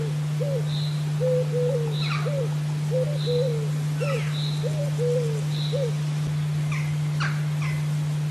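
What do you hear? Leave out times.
Several birds calling together.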